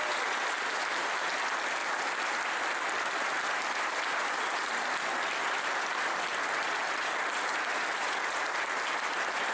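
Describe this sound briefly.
A large crowd applauding steadily, a dense unbroken clapping that keeps up without letup.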